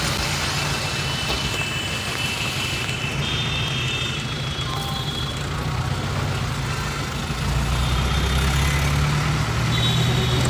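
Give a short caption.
Road traffic.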